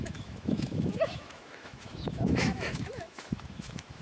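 Soft thuds of a kangaroo's feet hopping on sandy ground, uneven and scattered. A person's voice is heard briefly a little past the middle.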